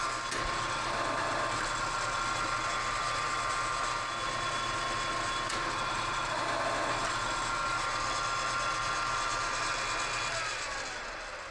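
South Bend lathe running steadily through a thread-cutting pass on a steel shaft, with three sharp clicks along the way. Near the end its pitch slides down and it winds down as it is switched off.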